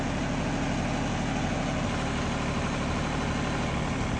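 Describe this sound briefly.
Wood-Mizer LT50 band sawmill running, its engine and band blade sawing through a walnut log with a loud, steady noise.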